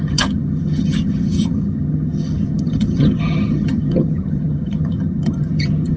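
A boat engine running steadily at a low hum, with scattered light clicks and taps over it.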